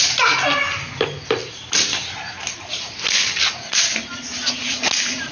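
A jaranan whip (pecut) swung by a child, cracking sharply about five times at uneven intervals.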